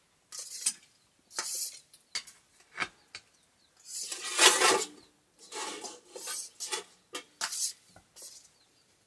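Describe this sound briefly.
Noodles being stirred in an iron wok of boiling water with a long utensil: scattered clacks and scrapes against the pan.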